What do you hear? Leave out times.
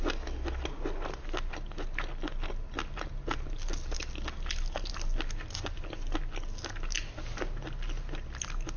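Close-up eating sounds of biting and chewing a large cooked prawn, with many short crisp crackles and clicks as prawn flesh and shell are chewed and peeled by hand.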